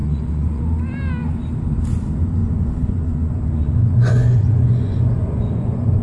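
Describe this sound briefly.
A small kitten meowing.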